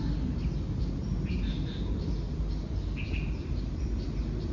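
Outdoor ambience: a low, uneven rumbling noise with short bird chirps scattered through, about half a dozen, and a thin steady high-pitched tone underneath.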